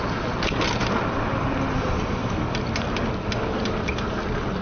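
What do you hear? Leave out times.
Steady rolling noise of a fat-tire e-bike being ridden, with a faint low hum and scattered sharp clicks.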